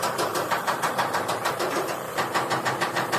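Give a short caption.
Compressed air hissing steadily from a gravity-feed spray gun spraying paint.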